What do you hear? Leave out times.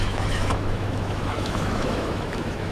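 Small waves washing and splashing against the rocks of a jetty, with a spinning reel being cranked as a hooked fish is reeled in.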